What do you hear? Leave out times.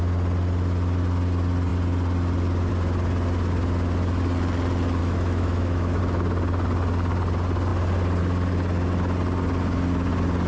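Small two-seat helicopter heard from inside the cockpit with the doors off: rotor and engine running with a steady low hum and a constant rush of noise as it comes down slowly toward a landing in a hover.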